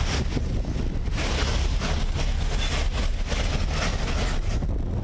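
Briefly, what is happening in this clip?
Steady engine and road noise heard from inside a moving vehicle: a constant low rumble under an even hiss.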